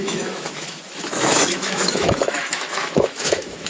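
Footsteps crunching and scuffing over loose rock rubble, with two sharp knocks about two and three seconds in.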